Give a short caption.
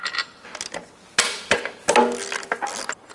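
Socket ratchet clicking in several bursts of rapid clicks while backing out the main bolts that hold an outboard powerhead down, with lighter metallic clinks of socket and bolts in between.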